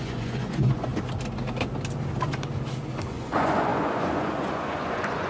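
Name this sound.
car interior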